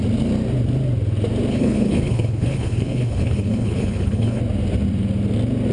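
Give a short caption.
ATV engine running at low revs while crawling, its pitch rising and falling with the throttle.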